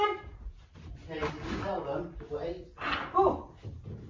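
Speech, much of it faint: a voice talking and calling out, stronger at the start and again a little after three seconds in.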